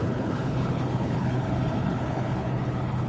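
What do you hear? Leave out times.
Claas Dominator 86 combine harvester running in the field while it cuts a standing crop: a loud, steady engine and machinery noise.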